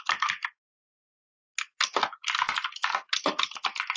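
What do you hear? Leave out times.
Typing on a computer keyboard.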